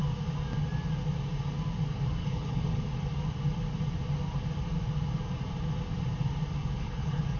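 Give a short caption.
Brooks Falls on the Brooks River: the waterfall's steady low rumble of falling water, with faint short high calls now and then.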